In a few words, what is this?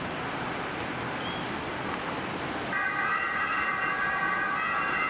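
ship horn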